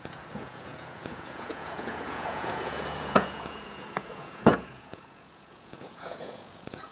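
Metal housing of a rewound radiator fan motor being handled and shifted on a concrete workbench: a scraping, rustling noise that builds for a couple of seconds, then two sharp knocks just over a second apart, the second the loudest, with small clicks around them.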